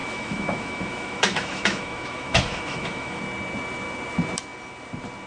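Light sharp clicks and taps from a glass test tube and pipette being handled, about five of them, over a steady machine hum with a thin high whine.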